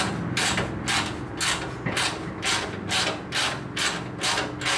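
Hand ratchet wrench being worked back and forth to tighten a bolt, a short clicking rasp on each stroke at about two strokes a second.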